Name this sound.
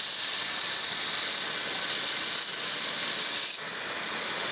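belt grinder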